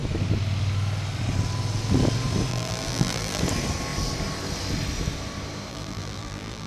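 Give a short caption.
A motor vehicle passes on the street.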